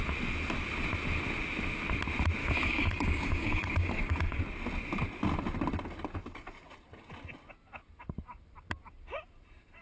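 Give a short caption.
Alpine slide sled running fast down a concrete trough.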